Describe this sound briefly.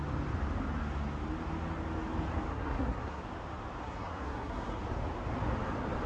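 Road traffic noise.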